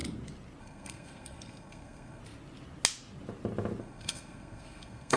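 RJ45 crimp tool crimping a plug onto a Cat5 cable: a sharp click about three seconds in, a lighter click with handling rustle, then a louder clack near the end.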